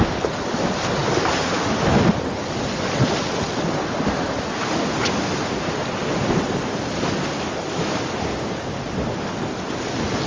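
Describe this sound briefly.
Sea waves washing onto the shore, with wind buffeting the microphone.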